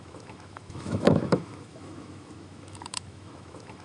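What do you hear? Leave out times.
Scattered knocks, taps and clicks of handling in a plastic kayak as a smallmouth bass is unhooked from a landing net with pliers.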